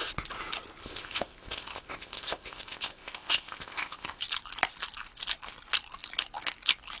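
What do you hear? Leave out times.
A person chewing crispy glazed fried chicken, with repeated crunching bites.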